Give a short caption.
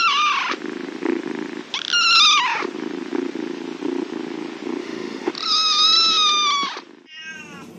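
Domestic cats meowing over and over, several cats in turn, among them a Siamese-type cat and young kittens. Each meow rises and falls in pitch.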